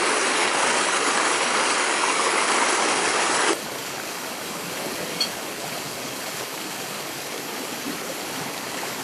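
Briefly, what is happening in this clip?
Fast-flowing river water rushing steadily.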